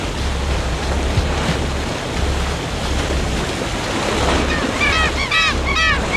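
Steady rushing of wind and water around a ship moving through sea ice. About four and a half seconds in, a seabird starts a rapid run of repeated calls, about four a second.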